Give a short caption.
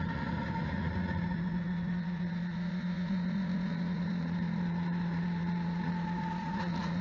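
Mitjet race car engine pulling hard under full throttle in fourth gear, heard from inside the cockpit. Its note climbs slowly and steadily as the car gathers speed.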